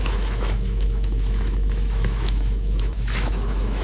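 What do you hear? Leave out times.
Hands handling a fashion doll, its fabric dress and its hair: irregular rustling and light scraping, over a steady low hum.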